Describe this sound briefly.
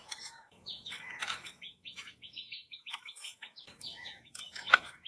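Scattered sharp clicks and knocks of a screwdriver and hands on the metal casing and pulley of an old car alternator being taken apart. Over them come repeated short bursts of rapid, high chattering trills.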